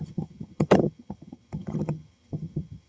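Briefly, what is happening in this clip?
Handling noise close to the microphone: irregular rubs and soft knocks as hands move the crochet piece and hook on the mat.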